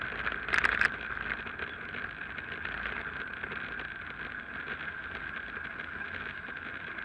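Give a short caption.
Steady rolling noise of a bicycle ridden along a cycle path, tyre and wind noise at an even level throughout.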